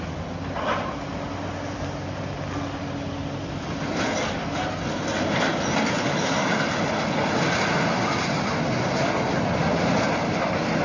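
Hydraulic demolition excavator (Caterpillar 323D) running under load as its grab tears and drags sheet-metal roofing and steel debris, with crashing, scraping and clanking metal over the engine.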